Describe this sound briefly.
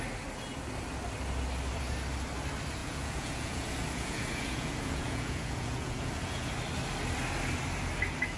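Diesel engines of large sleeper coaches running and pulling away amid steady road traffic.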